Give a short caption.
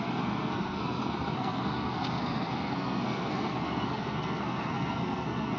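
Self-propelled combine harvester cutting a rice paddy crop: its engine and threshing machinery run with a loud, steady drone.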